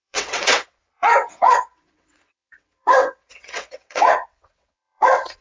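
A dog barking: about six short, single barks at uneven gaps.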